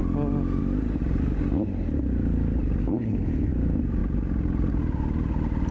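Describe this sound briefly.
Kawasaki Z900 inline-four engine running steadily under way, with wind noise on the camera microphone.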